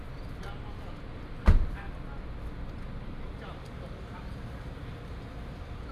432台灣台中市大肚區頂街里 - Outside the station
Outside the station, Footsteps